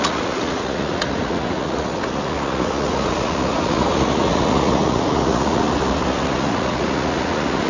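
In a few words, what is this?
ocean surf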